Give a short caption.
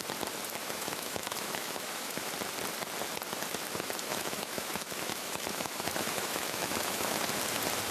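Steady rain falling.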